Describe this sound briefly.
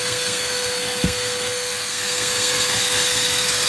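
A LEGO flat-four oscillating vacuum engine running fast on a vacuum cleaner's suction: the steady drone of the vacuum cleaner under the rapid clatter of the plastic cylinders and crankshaft.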